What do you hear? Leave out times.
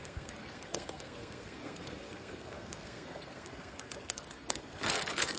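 Small stick campfire crackling with sharp, scattered pops and snaps over the steady rush of a fast-flowing creek.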